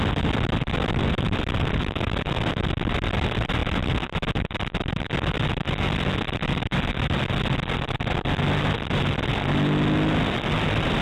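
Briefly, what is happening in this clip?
Ducati 888's 90° V-twin engine at racing speed, heard from an onboard camera under heavy wind rushing over the microphone. The engine note rises briefly a couple of times as the bike accelerates.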